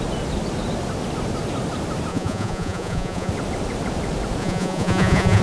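A bird calling a quick series of short, evenly spaced notes, about five a second, climbing slowly in pitch, over a steady outdoor background hiss. About four and a half seconds in, the background grows louder and lower.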